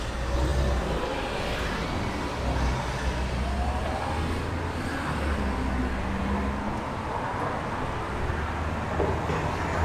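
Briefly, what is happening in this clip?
Street traffic.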